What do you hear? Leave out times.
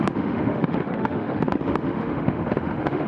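Many fireworks and firecrackers going off at once at varying distances.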